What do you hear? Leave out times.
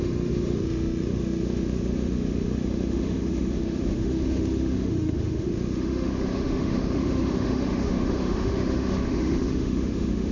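Coleman CT200U-EX mini bike's small single-cylinder engine running hard under way. Its pitch sags and climbs back several times as the throttle is eased and reopened.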